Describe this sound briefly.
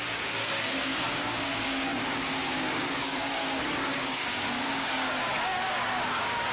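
Hobby stock race cars running together around a dirt oval: a loud, steady engine note that wavers up and down as the pack goes by, with crowd voices underneath.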